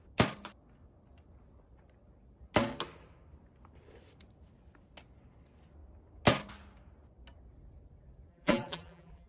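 Four compound-bow shots, spaced a few seconds apart. Each is a sharp crack as the string is released, followed about a fifth of a second later by a smaller knock as the arrow strikes the target 20 yards away.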